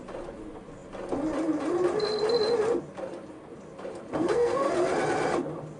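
Janome 5270 QDC computerised sewing machine stitching in two short runs of about a second and a half each, its motor hum rising in pitch as it speeds up.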